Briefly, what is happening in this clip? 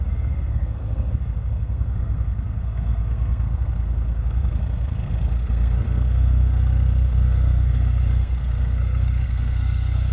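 Single-engine light propeller plane on its landing approach, the engine droning steadily at low power as it comes closer, with a slow falling sweep in the higher part of the sound as it passes. A steady low rumble lies under it throughout.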